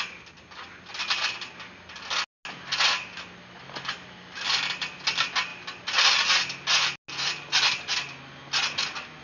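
Trampoline springs squeaking and jangling in irregular bursts, roughly one a second, as someone bounces and lands on the mat.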